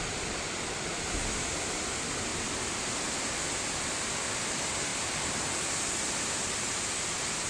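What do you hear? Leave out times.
Petrol running out of a corrugated hose and splashing onto a concrete floor, a steady hiss; it is being poured out to check the fuel for water.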